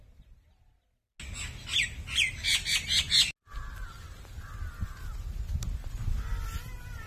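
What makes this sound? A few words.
bird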